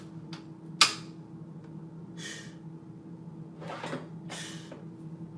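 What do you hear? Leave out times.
Tools and bits clattering in a toolbox as it is rummaged through.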